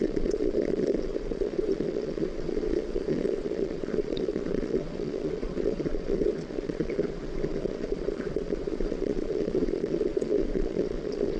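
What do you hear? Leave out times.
Steady, muffled water noise with scattered small clicks and drips, a few of them sharper.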